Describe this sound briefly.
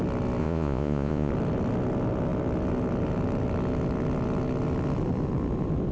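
Kawasaki Z125 Pro's 125 cc single-cylinder engine pulling away, revs climbing.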